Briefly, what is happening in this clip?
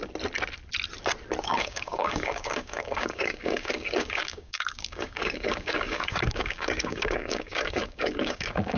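Close-miked eating sounds: a person slurping and chewing rosé tteokbokki (chewy rice cakes and sausage in a creamy sauce), a dense run of irregular wet mouth clicks and smacks.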